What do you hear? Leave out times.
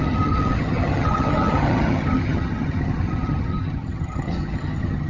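2010 JCB 3CX backhoe loader's diesel engine running while the machine drives and maneuvers.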